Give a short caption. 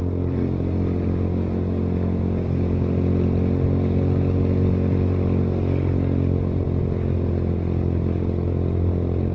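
Motorcycle engine running under way, heard from the rider's seat, its pitch drifting with the throttle.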